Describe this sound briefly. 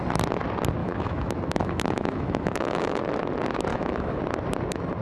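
Large fireworks display at full barrage.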